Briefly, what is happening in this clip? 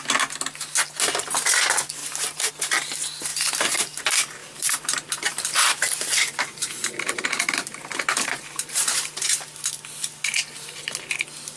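Irregular metallic clinks, knocks and clatter of parts and hand tools on a steel workbench as wooden wheels are fitted to a combat robot's metal drive frame, over a faint steady hum.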